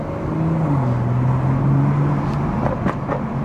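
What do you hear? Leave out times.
BMW M240i's B58 turbocharged straight-six with a Scorpion resonator and particulate-filter delete exhaust, heard from inside the cabin at low revs. The engine note rises and falls a few times with light throttle.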